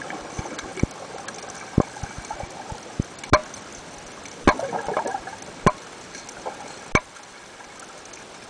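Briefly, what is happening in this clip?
A splash and bubbling as the camera plunges under the water's surface.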